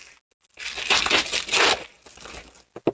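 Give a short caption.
Foil trading-card pack wrappers being torn open and crinkled.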